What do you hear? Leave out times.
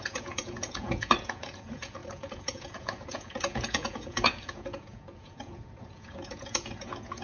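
Hand whisk beating a runny egg, milk and flour batter in a glass bowl: quick, repeated clicks of the wires against the glass with a wet sloshing sound.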